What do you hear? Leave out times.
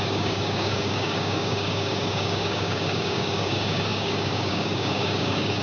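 Truck-mounted borewell drilling rig running steadily, a loud, constant engine noise.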